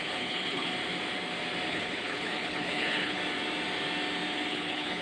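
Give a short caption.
JIYU CNC nesting router cutting a melamine-faced panel: the spindle and dust extraction make a loud, steady rushing noise.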